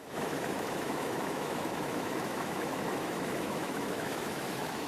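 Small mountain stream running steadily, its flowing water coming up over the first half second and then holding.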